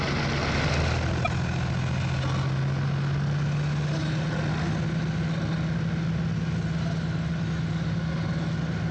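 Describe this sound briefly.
Heavy diesel engines of asphalt-paving machinery (paver and road rollers) running in a steady drone.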